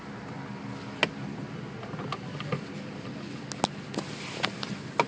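Several sharp plastic clicks and taps as cable plugs are handled at the car's centre-console HDMI and USB ports, over a steady low hum in the car cabin.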